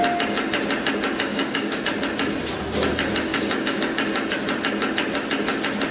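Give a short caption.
CNC wire bending machine forming wire into a zigzag.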